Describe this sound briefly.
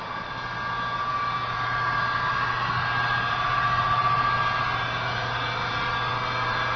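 Sound from an HO-scale model EMD SD70MAC locomotive.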